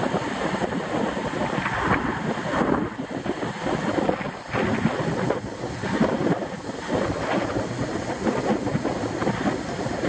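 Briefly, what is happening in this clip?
Steady wind rush buffeting the microphone of a camera on a road bike riding at about 21 to 27 mph, mixed with the rumble of tyres on the road.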